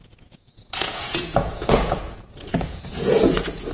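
Rustling and scraping of bundled switch wires being handled and dragged across a sheet of paper on a tabletop, starting about a second in, with a few sharp clicks, the loudest near the middle.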